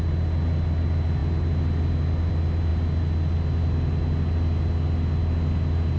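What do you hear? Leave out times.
Light single-engine training aircraft's piston engine and propeller droning steadily in cruise, heard from inside the cockpit, with a thin steady high-pitched whine over the drone.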